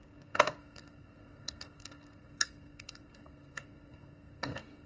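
Sharp clicks and taps of a screwdriver and small plastic camera-housing parts as the housing is unscrewed and a plastic frame is pulled away. The loudest click comes about half a second in, another sharp one at about two and a half seconds, with lighter clicks between and a short scrape near the end. A faint steady hum sits underneath.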